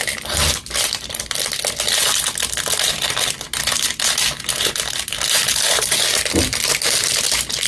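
Crinkly plastic wrapper of an L.O.L. Surprise toy packet crumpled and torn open by hand, with steady irregular crackling.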